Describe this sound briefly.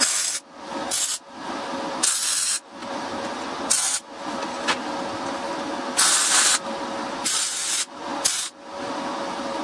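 Electric welding arc on a steel motorcycle frame, finish-welding the tank-mount bungs: a steady buzzing hum laid down in a string of short runs, with brief breaks and loud sizzling bursts between them.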